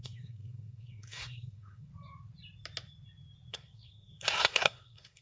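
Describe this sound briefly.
Cordless brushless impact wrench hammering on a motorcycle's front axle nut in three bursts: a short one.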